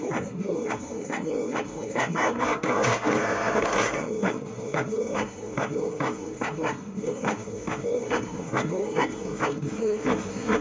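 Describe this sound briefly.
Inkjet printer printing.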